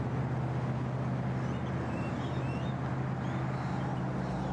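Steady, loud low engine hum of airport machinery and aircraft, a constant drone with a few faint high chirps near the middle.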